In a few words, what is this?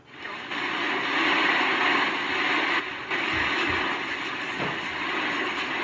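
storm wind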